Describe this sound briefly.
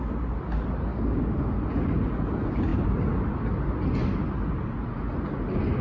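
Steady low outdoor rumble.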